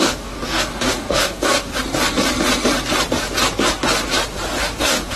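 Shaving brush working lather over a bearded face: faint, quick swishing strokes, about three or four a second.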